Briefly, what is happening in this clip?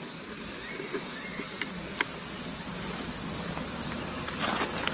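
A steady high insect drone, cicadas or crickets.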